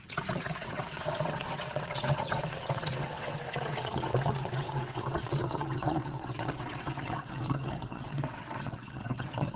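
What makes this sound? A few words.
water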